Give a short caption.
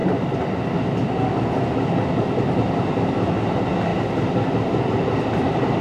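Seibu 101-series electric train running, heard from the driver's cab: a steady rumble of motors and wheels on the rails, with occasional sharp clacks from the wheels over the track.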